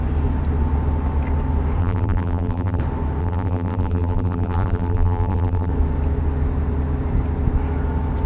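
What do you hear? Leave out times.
Steady machinery hum holding a few constant tones over a low rumble, with a few faint clicks.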